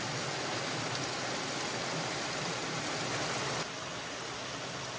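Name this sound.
rushing water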